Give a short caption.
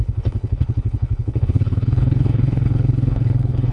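Quad bike (ATV) engine running while being ridden along a farm track, steady and close.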